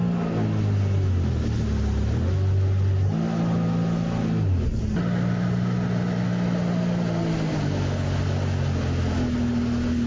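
Motorboat engine running hard, its pitch dropping and climbing again several times as the throttle changes.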